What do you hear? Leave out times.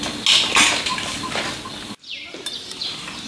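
Hard sugar clicking and scraping against a sugar painter's slab.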